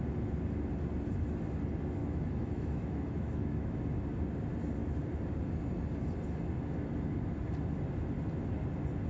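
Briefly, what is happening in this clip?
Steady cabin drone of an easyJet Airbus A320-family jetliner climbing out after take-off, heard from a window seat beside the engine: engine and airflow noise, heaviest in the low end, with a few steady hums.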